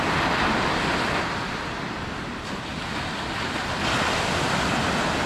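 Surf breaking and washing up a sandy beach in a steady rush that eases off in the middle and builds again about three and a half seconds in, with wind rumbling on the microphone.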